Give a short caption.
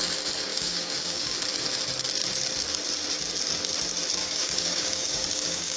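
Electric arc welding.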